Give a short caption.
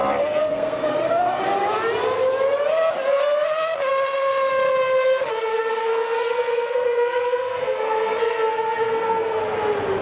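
Red Bull Racing Formula 1 car's 2.4-litre Renault V8 screaming at high revs, its pitch climbing as it accelerates up through the gears, with quick upshifts heard as small steps in pitch.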